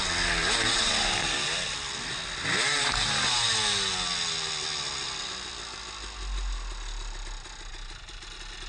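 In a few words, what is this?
dirt bike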